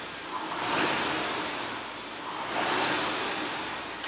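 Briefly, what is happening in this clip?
Air-resistance rowing machine being rowed hard.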